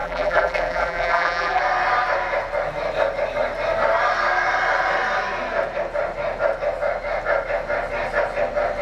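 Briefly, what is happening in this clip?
Sound system of a model N&W 'J' class 4-8-4 steam locomotive: a steady rhythmic steam chuff as the train runs.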